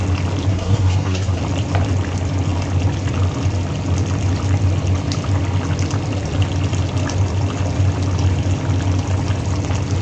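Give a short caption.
Chicken kaldereta stew simmering in a pan, its sauce bubbling with small pops, over a steady low hum.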